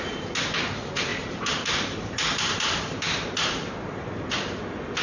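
Chalk writing on a blackboard: a quick, uneven run of about a dozen short scratching strokes.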